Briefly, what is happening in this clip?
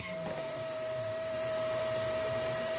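CNC router spindle whining steadily as it mills into a wooden board.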